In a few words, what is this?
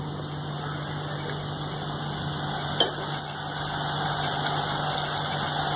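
frying oil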